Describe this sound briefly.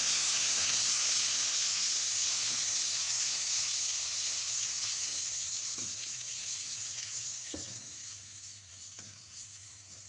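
Blended dried-chili and onion paste hitting hot oil in a wok.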